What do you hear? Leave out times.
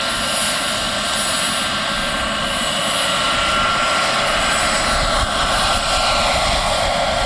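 Giant radio-controlled Eurocopter EC145 scale model helicopter in flight: its model turbine engine whining steadily over the rotor noise. The whine bends up and down in pitch as it passes by.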